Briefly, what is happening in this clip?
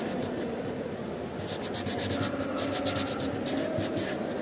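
Crayon rubbing on paper in quick back-and-forth colouring strokes, faint and scratchy.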